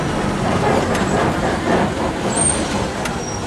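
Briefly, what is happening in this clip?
Open-sided safari truck driving along a rough dirt track.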